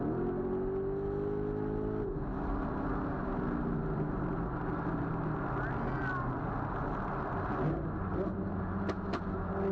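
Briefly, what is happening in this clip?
Sports-car engines accelerating hard through the gears, the pitch climbing and dropping at each shift, heard from inside the C7 Corvette's cabin.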